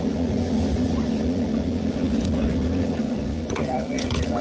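Wet mahi mahi flesh and bones being handled on a wooden cutting board, with a few sharp knocks near the end, over a steady low hum.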